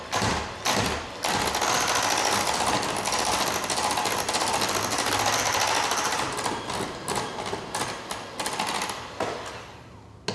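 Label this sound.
hand mixer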